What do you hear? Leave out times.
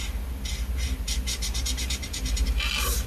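Felt-tip marker scribbling back and forth on paper while colouring in a shape.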